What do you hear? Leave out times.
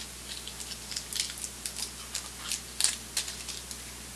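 Paper wrapper of a 1988 Topps Big Baseball Cards pack crinkling and tearing as it is peeled open by hand.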